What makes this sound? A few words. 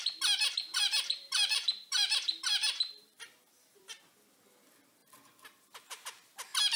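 zebra finch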